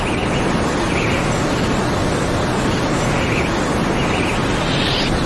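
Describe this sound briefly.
Birds chirping and calling now and then over a steady rushing background noise.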